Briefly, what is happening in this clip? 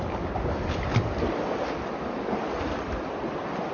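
The Virgin River running shallow over a rocky bed, a steady rush of water.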